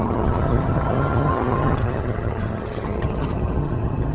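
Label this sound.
e-bike riding noise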